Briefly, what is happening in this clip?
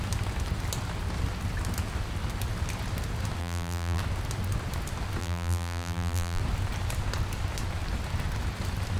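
Steady rain falling on a surface, with scattered sharp ticks of individual drops, over a crackling campfire.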